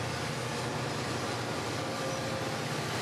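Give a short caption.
Diesel-electric freight locomotives passing under power.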